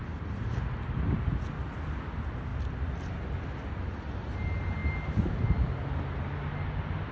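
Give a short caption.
Outdoor ambience.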